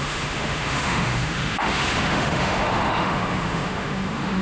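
A single sharp hammer blow on a nail into the plywood sign board, about two seconds in, with a brief ring. Road traffic runs steadily underneath, with a low engine hum near the end.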